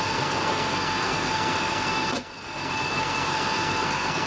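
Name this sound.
fire engine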